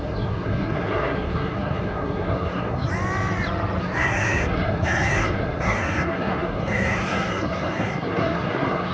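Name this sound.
bird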